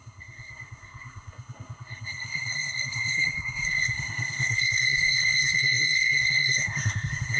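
A small engine, of the motorcycle kind, running with a fast even throb and growing steadily louder as it draws near, with a high whine over it that is loudest about five and a half seconds in.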